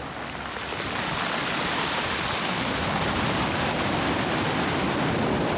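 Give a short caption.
Sea waves breaking and washing over a pebble beach, coming in surges.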